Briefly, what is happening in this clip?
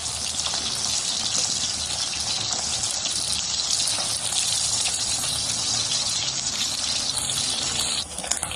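Small whole fish frying in hot oil in a metal kadai, a steady sizzle with a few sharp clicks.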